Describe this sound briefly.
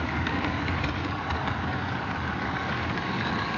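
HO scale model train running along its track, heard from aboard the train: the cars' wheels rolling on the rails with a steady whine and a stream of light clicks.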